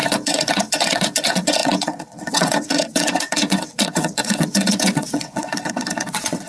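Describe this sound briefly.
Clicks, knocks and rattles of hand tools on metal as a Classic Mini's handbrake cable is disconnected and pulled free, over a steady low hum.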